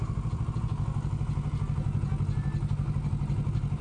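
Kawasaki Ninja 650's parallel-twin engine running steadily at low revs as the motorcycle rolls slowly along.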